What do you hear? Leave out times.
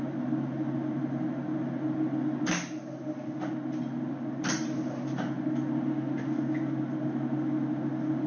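Steady electrical hum from a Lincoln AC arc welder.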